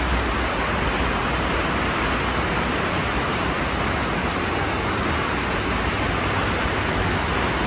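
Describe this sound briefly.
Ocean surf heard as a continuous, steady rushing noise, with no separate waves rising and breaking.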